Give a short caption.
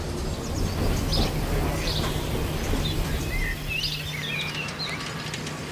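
Narrow-gauge steam train rolling on the rails.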